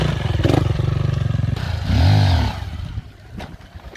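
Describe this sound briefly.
Small dirt-bike engine running steadily.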